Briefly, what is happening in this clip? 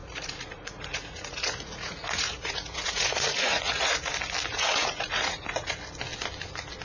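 Foil wrapper of a 2012 Panini Prizm baseball card pack being torn open and crinkled by hand.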